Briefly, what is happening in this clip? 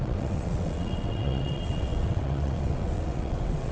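A steady low rumble of background noise, with a blackboard duster rubbing chalk off a blackboard.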